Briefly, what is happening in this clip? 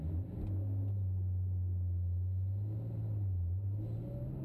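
The 1988 RUF CTR Yellow Bird's twin-turbo flat-six, heard from inside the cabin as the car pulls away.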